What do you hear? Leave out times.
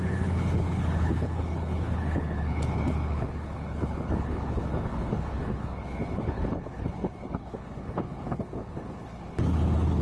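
Car engine running steadily as the car drives along, heard from the bonnet.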